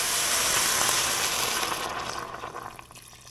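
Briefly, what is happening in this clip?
Green crab pieces sizzling in a hot stainless steel pot while a wooden spoon stirs them, knocking and clattering against the shells and the pot.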